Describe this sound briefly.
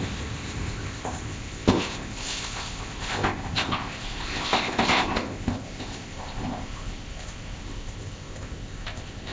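Thin metal sheet being rolled into a cylinder on a manual slip-roll machine for insulation jacketing: sheet metal rattling and flexing, with scattered sharp metallic clanks and knocks, over a low steady hum.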